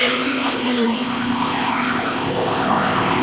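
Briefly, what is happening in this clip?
IndyCar 2.2-litre twin-turbo V6 race engine with the 2024 hybrid energy-recovery system, running at speed on track.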